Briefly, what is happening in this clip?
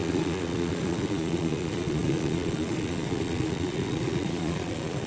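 Candy Grand'O Vita front-loading washing machine on a spin and rinse cycle: a steady drum rumble.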